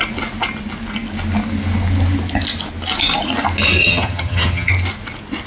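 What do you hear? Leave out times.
Close-miked chewing of a mouthful of food: soft, wet mouth clicks and crunches.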